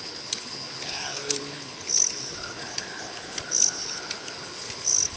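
Insects and birds: a steady high insect trill, with a short high chirp repeated about every second and a half.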